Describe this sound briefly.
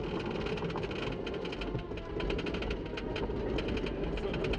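Wooden roller coaster train climbing a chain lift hill: a steady mechanical drone of the lift chain.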